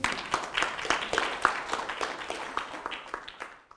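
Audience applauding, many hands clapping together; the applause fades near the end and then cuts off.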